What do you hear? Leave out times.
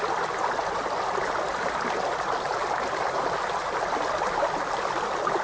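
River water flowing, a steady, even wash of water noise.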